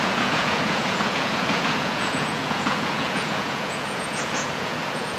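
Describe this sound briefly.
Narrow-gauge steam train running past on a forest line, the sound of the train fading steadily as it moves away.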